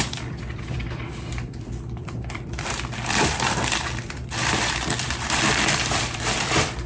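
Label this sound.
plastic bag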